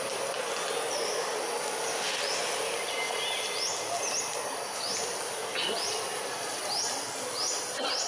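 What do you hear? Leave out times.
Outdoor nature ambience: birds calling in quick runs of short, high, falling chirps over a steady high insect drone.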